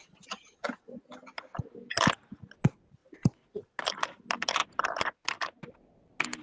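Irregular clicks, taps and knocks, one sharper and deeper knock about halfway, with a brief rustling hiss near the end.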